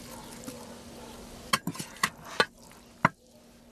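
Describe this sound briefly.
Knife slicing through a cooked beef steak on a wooden cutting board: moist cutting and scraping strokes with sharp knocks as the blade meets the board.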